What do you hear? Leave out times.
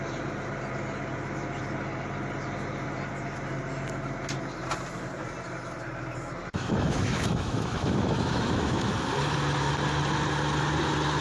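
Tractor engine running steadily while it pulls a Grimme SE 260 potato harvester.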